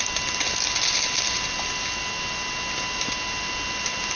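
Small plastic packets of diamond painting drills rustling and crinkling as they are handled and shuffled, busiest in the first second and a half, then only a few faint ticks.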